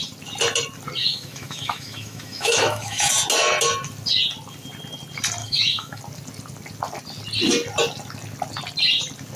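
Pieces of fried katla fish dropped one at a time into boiling curry gravy in a metal pan: irregular plops, splashes and bubbling, loudest about two and a half to three and a half seconds in, with a metal spatula knocking against the pan near the end.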